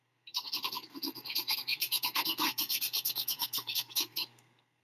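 Pencil scratching on paper in quick back-and-forth strokes, several a second, scribbling bark lines on a tree trunk. It starts about half a second in and stops shortly before the end.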